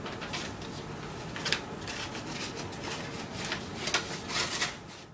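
Paper rustling and crackling as a letter and a small booklet are handled and opened, in short irregular crackles; it stops suddenly near the end.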